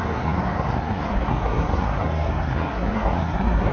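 Steady low rumble of road and engine noise heard from inside a car's cabin while it drives through a road tunnel.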